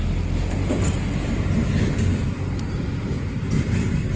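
A motor running with a steady low drone, with a few light clicks over it.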